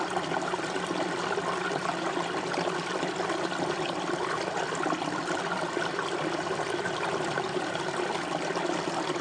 Sound effects > Natural elements and explosions
Water flowing in a small creek outside Sound is my own, recorded on an iPhone 12